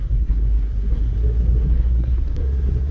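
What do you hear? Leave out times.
Car cabin noise while driving slowly on a dirt road.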